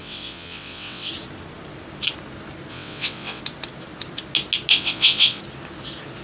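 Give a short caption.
Toothpick scraping pressed powder and sharp plastic clicks and taps from handling makeup compacts.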